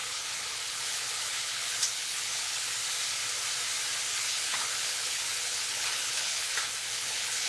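Beef ribs searing in hot oil in a stainless steel pan, sizzling steadily. A few short clicks come as metal tongs turn the pieces over to sear the second side.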